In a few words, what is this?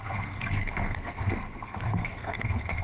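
boat hull water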